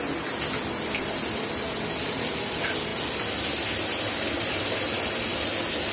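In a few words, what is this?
shower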